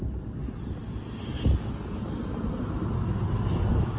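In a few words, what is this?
wind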